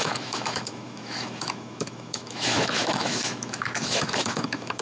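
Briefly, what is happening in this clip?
Typing on a computer keyboard.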